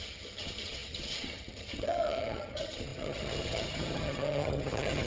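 Indistinct voices calling out, with no clear words, over the shuffle and footfalls of players moving on a concrete floor. There is a run of heavier thumps in the last second.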